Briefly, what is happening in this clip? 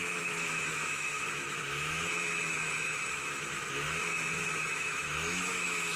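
TVS 50 Champ moped's small two-stroke engine revved hard while the moped stands still: the throttle is blipped over and over.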